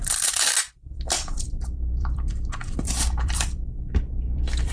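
Handling noise from a Kizer Begleiter Mini folding knife being unpacked and taken in hand: a short noisy burst near the start, then several sharp clicks and snaps.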